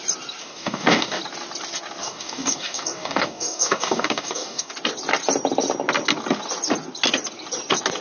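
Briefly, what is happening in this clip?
Workbench hardware fitting: a cordless drill driving screws into the roller brackets of a sliding cabinet door, and metal parts and a sliding-door track being handled and laid on the panel. Many sharp clicks and knocks.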